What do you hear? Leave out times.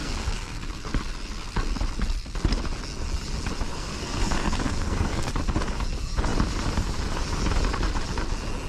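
Privateer 161 enduro mountain bike riding down a dirt trail: wind buffeting the microphone, tyres rolling over the ground, and short knocks and rattles from the bike over bumps.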